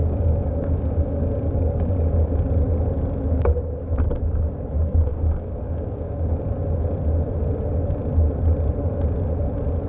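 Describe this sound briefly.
Wind rumbling steadily on a GoPro microphone on a moving bicycle.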